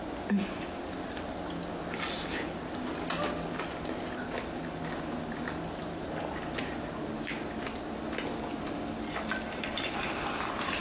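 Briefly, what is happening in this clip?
Close-miked chewing and mouth sounds of someone eating soft, cheesy stuffed pasta carbonara, faint over a steady low hum.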